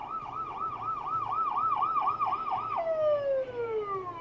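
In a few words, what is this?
ambulance siren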